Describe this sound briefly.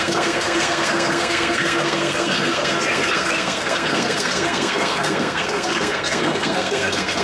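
Wort draining from an orange drink-cooler mash tun as a steady running, pouring stream: the first runnings of an all-grain mash after starch conversion, before a batch sparge.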